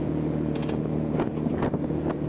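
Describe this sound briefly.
Steady drone of a Nordhavn 40 motorboat's diesel engine heard on deck under way, over a rush of wind and sea.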